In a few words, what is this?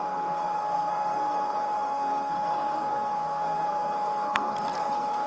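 pool pump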